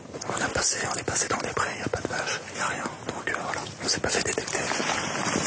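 Men whispering to each other, with scattered rustles and light knocks of equipment and dry leaves as they move and settle on the ground.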